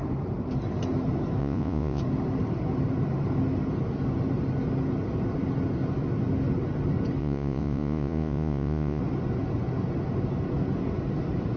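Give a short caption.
Steady in-flight cabin noise of a Boeing 737-900ER heard from a window seat beside the wing: the low, even drone of the CFM56 turbofan engine and rushing airflow.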